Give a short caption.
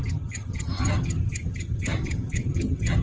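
1953 Westclox Dax pin-lever pocket watch movement ticking, faint, rapid and even, its balance wheel running. A few soft low bumps come from fingers handling the case.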